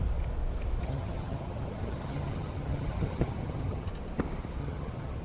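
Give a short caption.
Steady high-pitched drone of insects.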